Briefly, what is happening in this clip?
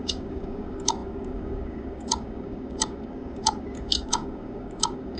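Sharp clicks of a computer keyboard and mouse, about a dozen at irregular intervals, over a faint steady background hum.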